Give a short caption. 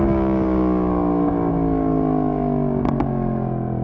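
Yamaha MT-10's crossplane inline-four running through a decat full exhaust system.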